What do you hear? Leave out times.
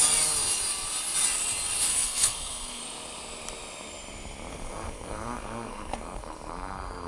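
DLE 20 single-cylinder two-stroke petrol engine of a radio-controlled model plane in flight, its buzzing note rising and falling in pitch with throttle and passes.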